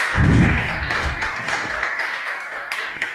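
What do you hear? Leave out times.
A small audience applauding.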